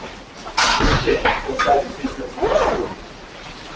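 Indistinct voices talking in a room, with a sudden loud sound just under a second in.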